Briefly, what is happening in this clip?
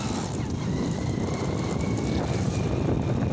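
A motorcycle engine running while riding, with a faint whine that rises slowly.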